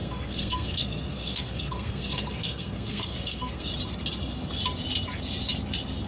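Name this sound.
jingling metal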